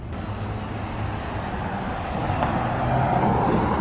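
Outdoor traffic noise: a steady rumble and hiss of road noise that swells a little about three seconds in.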